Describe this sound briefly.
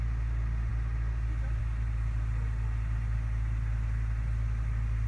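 Engine of a JCB mini digger running steadily, a constant low drone while the boom and bucket are worked.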